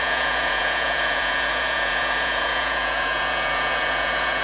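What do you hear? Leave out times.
Electric heat gun blowing hot air steadily, a rush of air with a few steady tones from its fan motor, shrinking heat-shrink tubing onto a battery cable lug.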